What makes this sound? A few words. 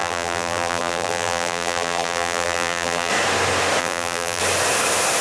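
noise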